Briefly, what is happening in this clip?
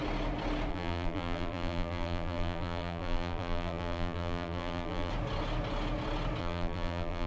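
Truck's diesel engine idling steadily.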